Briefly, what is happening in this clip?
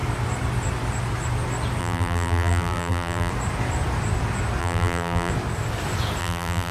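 Water spraying from a hose nozzle onto soil and plant stems.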